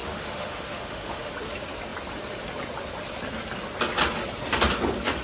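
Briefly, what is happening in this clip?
Starch-and-egg-coated chicken thigh pieces deep-frying in a large wok of hot oil: a steady bubbling sizzle.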